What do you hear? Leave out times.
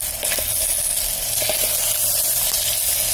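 Beans, potatoes and spices sizzling in hot mustard oil in the steel pot of an electric kettle while a metal slotted spatula stirs them, scraping and clicking against the pot.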